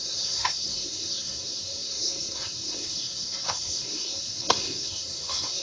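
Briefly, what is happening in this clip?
Hands pulling apart shredded kunafa dough and pressing it into the cups of a metal cupcake tin: soft handling noise with about half a dozen short, light taps and clicks scattered through, over a steady high hiss.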